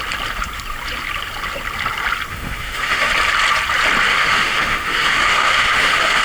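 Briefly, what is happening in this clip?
Sea water sloshing and splashing against the hull of a small fishing boat, swelling and fading in waves.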